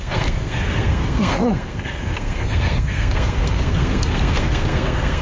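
Wind buffeting an action camera's microphone and mountain-bike tyres rumbling over a wet dirt trail at speed, a steady rough noise heaviest in the low end. A short yell cuts through about one and a half seconds in.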